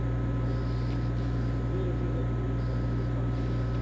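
Steady low drone of a ship's machinery, with a couple of faint, steady whining tones above it.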